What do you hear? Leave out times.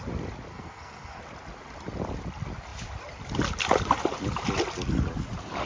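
Small waves washing over a sand and shingle shore.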